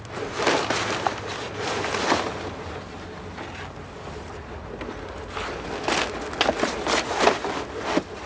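Large sheets of brown kraft paper being gathered and crumpled: a run of irregular rustling, crackling swishes that ease off for a couple of seconds midway, then pick up again before cutting off just before the end.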